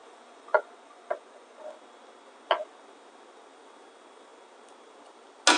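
Steamed milk being poured from a steel pitcher into a porcelain cup: a faint steady hiss with a few light clicks of pitcher or cup. A short, loud burst of noise comes near the end.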